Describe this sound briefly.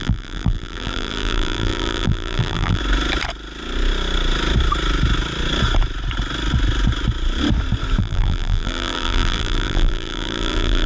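Dirt bike engine running and revving while being ridden over rough, rocky ground.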